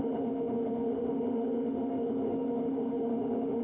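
Steady drone of the Quest Kodiak 100's single Pratt & Whitney PT6A turboprop and propeller at cruise power, heard as an even hum of several steady tones.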